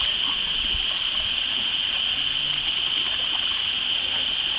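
Steady high-pitched hiss, with small waves lapping against a stony lakeshore.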